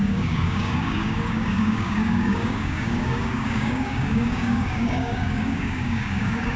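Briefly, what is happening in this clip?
Drift cars running on the track, their engines rising and falling in pitch with the throttle throughout, along with tyre squeal from the slides.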